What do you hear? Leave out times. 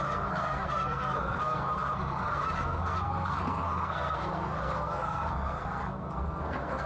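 A flock of white laying hens clucking and calling over one another without a break.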